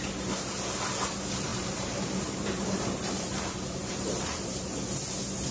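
Water spraying from a garden hose onto a car's body: a steady hiss and splatter, over a steady low hum.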